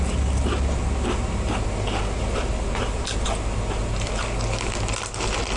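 Someone biting into and chewing a crispy onion-flavoured Mikako snack, with irregular crunches.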